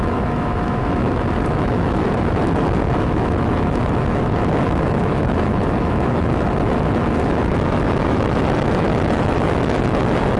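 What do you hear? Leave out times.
Electric motor and propeller of a Banshee FPV flying wing, heard through its onboard camera.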